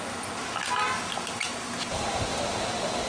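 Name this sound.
wren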